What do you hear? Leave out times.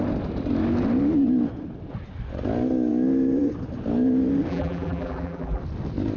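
Enduro dirt bike engine heard from the rider's helmet, revving up and dropping off again and again as the throttle is opened and closed.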